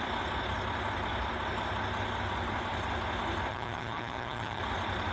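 Diesel engines of JR Hokkaido KiHa 40 railcars idling steadily: an even low rumble with a steady hiss over it.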